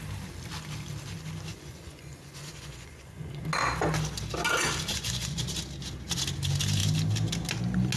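A wire spider strainer and a perforated aluminium colander clinking and scraping against a wok while fried banana chips are lifted out of the oil, with two sharp clatters about four and five seconds in and smaller clinks near the end.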